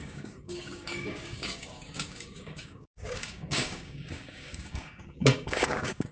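Metal kitchenware (a steel colander and an aluminium pot) being handled and set down on a hard floor: scattered clinks and knocks, the loudest a few sharp knocks a little before the end.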